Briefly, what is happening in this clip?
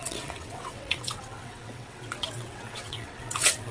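Close-up mukbang eating sounds: sharp clicks of a plastic spoon against paper takeout boxes, and chewing.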